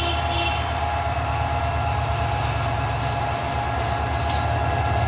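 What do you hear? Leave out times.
Diesel-electric locomotive hauling a passenger train past at low speed: a steady engine throb with a whine above it, growing louder as it nears.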